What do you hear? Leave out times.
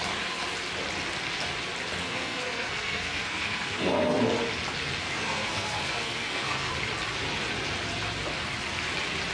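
Duck pieces deep-frying in hot oil in a wok: a steady, even sizzle.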